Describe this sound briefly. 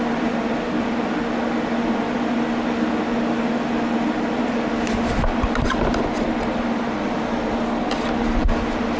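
TIG welding a steel motorcycle frame: a steady hum with a faint hiss from the welder and arc. A handful of sharp clicks and taps stand out.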